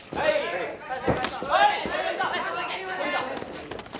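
A sharp slap of a kickboxing strike landing on bare skin right at the start, then voices shouting over the fight.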